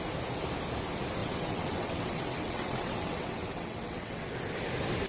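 Steady rushing of river water, an even noise, stepping down abruptly near the end.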